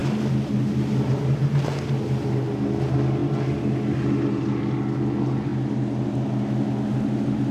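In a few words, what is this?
speedboat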